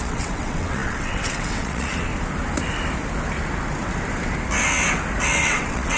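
A crow cawing: a few faint caws, then three louder harsh caws in quick succession about four and a half seconds in.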